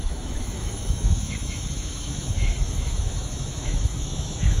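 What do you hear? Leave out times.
Insects chirping faintly outdoors, a few short scattered chirps, over a low rumble of wind on the phone's microphone.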